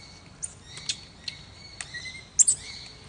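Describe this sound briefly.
Long-tailed macaques shifting about in dry leaf litter.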